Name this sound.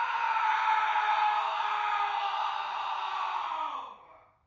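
scream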